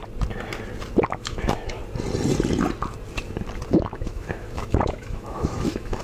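Broth being slurped and swallowed straight from the rim of a large pan, with a short sharp gulp roughly once a second between noisier sips.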